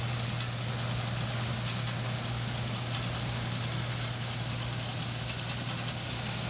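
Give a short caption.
Case IH combine harvester running steadily while harvesting peas through a Sund pickup header. Its engine and threshing machinery keep up a constant loud hum with a strong low tone and a rushing noise over it.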